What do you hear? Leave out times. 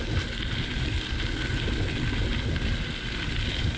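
Bicycle rolling steadily along a gravel path: the tyres make a crunching rumble, and wind buffets the bike-mounted camera's microphone.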